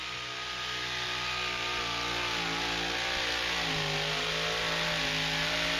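Pulling tractor's engine at full throttle, hauling the weight-transfer sled down the track, growing louder as it nears.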